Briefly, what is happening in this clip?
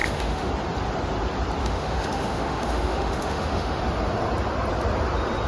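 Steady rush of a river's flowing water, the river running high.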